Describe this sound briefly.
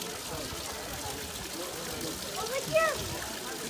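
Water rushing and trickling beside a canal narrowboat.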